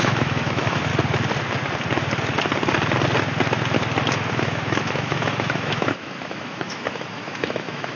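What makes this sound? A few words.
gas stove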